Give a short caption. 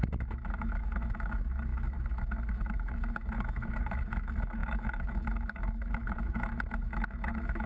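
Engine of an off-road vehicle running steadily while it rides a rough rocky trail, with scattered knocks and rattles from the bumps.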